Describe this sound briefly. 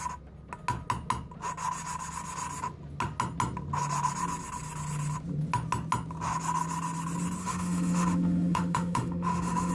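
Motorcycle intake valve being lapped onto its seat with valve-grinding paste, spun back and forth by hand on a lapping stick. It makes a gritty rasping in quick strokes, broken by several short pauses.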